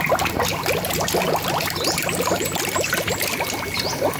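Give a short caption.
Water pouring and trickling steadily into an eel-rearing tank, with a constant patter of small splashes on the surface.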